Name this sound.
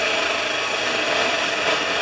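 chop saw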